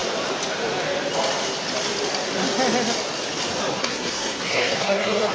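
Indistinct chatter of many voices in a large, busy hall, with no single voice standing out.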